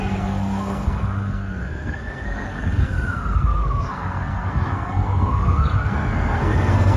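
Fire apparatus siren on a slow wail, its pitch rising and falling about every four to five seconds and growing louder as it approaches, over the low running of vehicle engines.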